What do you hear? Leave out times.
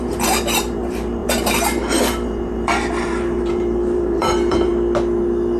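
Small stainless-steel toy pots, lids and utensils clinking and clattering as they are handled, with scattered sharp knocks.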